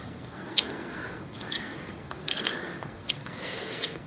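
A few faint, light clicks and handling noises, roughly a second apart, as a broken plastic fuel shut-off valve knob off a snowblower is turned over in the fingers.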